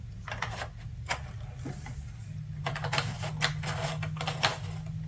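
Plastic gear wheels on a children's sound book panel being turned by hand, giving faint, irregular clusters of small clicks.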